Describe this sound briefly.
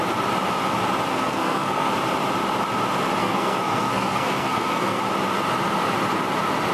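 Cessna 172's piston engine and propeller running steadily in flight, heard from inside the cabin as a constant drone.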